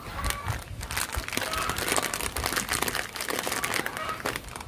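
Knorr cream of mushroom soup packet crinkling and crackling as it is squeezed and shaken empty by hand, with many quick sharp crackles.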